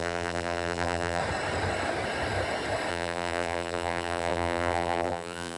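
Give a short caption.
Cordless DeWalt drill driving an ice auger through lake ice.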